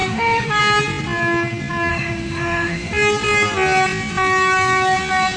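Tour bus's telolet horn, a multi-note air horn, playing a tune of held notes that change pitch every half second or so, with a low rumble underneath as the bus passes.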